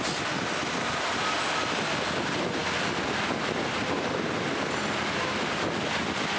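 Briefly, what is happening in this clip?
Steady city traffic noise.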